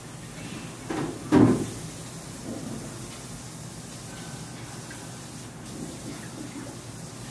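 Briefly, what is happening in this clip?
Dull knocks of a large stainless-steel mixing bowl being handled as thick castella batter is poured from it into a paper-lined baking tray, over a steady kitchen hiss.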